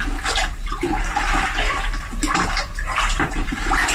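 Water sloshing and splashing in a basin as an unglazed stoneware pot is held in it to soak before glaze dipping, with a few sharper splashes among the irregular sloshing.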